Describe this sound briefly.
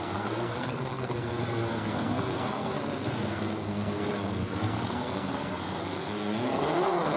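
Several compact pickup truck engines running and revving together in a demolition derby, their pitch rising and falling as they throttle up and back off.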